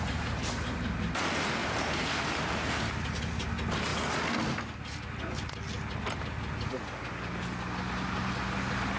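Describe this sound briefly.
A diesel box truck's engine running with a steady low hum. Bursts of rustling noise and a few sharp knocks from handling around the truck sound over it.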